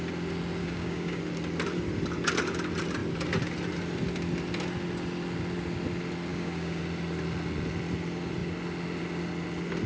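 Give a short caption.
Caterpillar 312 hydraulic excavator's diesel engine running steadily as it digs and loads a dump truck.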